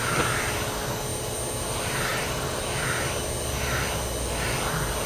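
Vacuum cleaner running through a pet-grooming brush attachment, sucking loose hair out of a Persian cat's coat. A steady whoosh whose pitch dips and rises over and over as the brush head works through the long fur.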